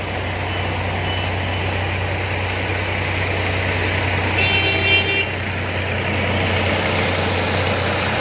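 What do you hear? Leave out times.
Traffic driving through a flooded street: motor vehicle engines running under a steady wash of noise.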